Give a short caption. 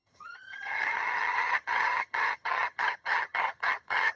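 Red junglefowl calling.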